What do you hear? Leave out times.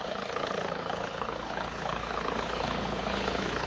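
Yellow EC135 trauma helicopter running: its steady low rotor drone as it flies overhead.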